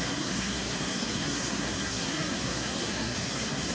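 Fire truck engine running steadily at the fire scene: a loud, continuous drone with a constant low hum under a wash of noise.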